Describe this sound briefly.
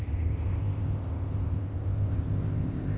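Street traffic.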